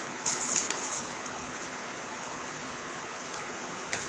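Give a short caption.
Light handling sounds from assembling a chicken sandwich.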